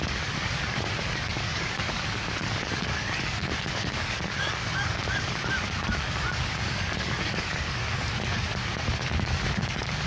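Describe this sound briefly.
Heavy rain falling steadily on a forest floor of dead leaves, a dense even patter of countless drops.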